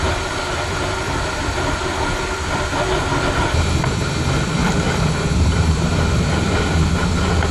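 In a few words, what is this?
engine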